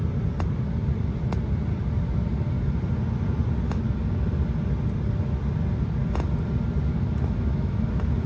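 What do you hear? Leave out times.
Steady cabin noise of an Embraer 175 airliner on approach, heard from a window seat over the wing: its GE CF34-8E turbofans and the rushing airflow blend into a constant low rumble.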